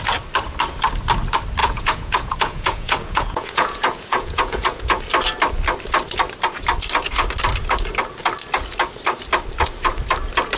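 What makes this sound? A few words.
wood fire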